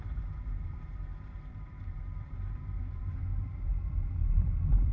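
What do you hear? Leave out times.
Low rumble of a vehicle's tyres rolling over a rutted dirt road, picked up close by a camera on the front bumper. Occasional knocks from bumps.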